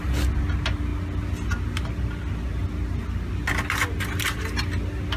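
Light metallic clinks of a 19 mm spanner and tools against the track rod end nut, the ball-joint stud spinning with the nut instead of coming loose. The clinks are scattered, with a quick cluster about two-thirds through, over a steady low hum.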